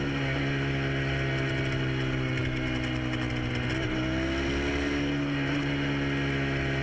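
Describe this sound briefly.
Motorcycle engine running at road speed, its pitch dipping and rising again several times, over a steady rush of wind.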